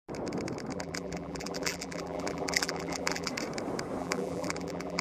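Vehicle and road noise with many scattered clicks and rattles, starting abruptly after silence.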